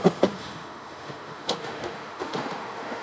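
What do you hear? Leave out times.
Road traffic passing on a bridge.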